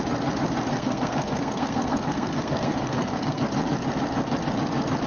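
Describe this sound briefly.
Shengming multi-head sequin embroidery machine running, its needles stitching in a fast, even, rattling rhythm.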